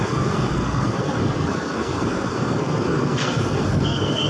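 Large coach's diesel engine running as the bus pulls slowly away, a steady rumble. A short sharp sound comes about three and a half seconds in, and a brief high steady tone near the end.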